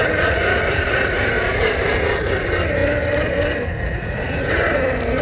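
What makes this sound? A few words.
RC car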